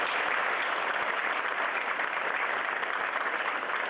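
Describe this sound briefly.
A roomful of people applauding: dense, steady clapping of many hands.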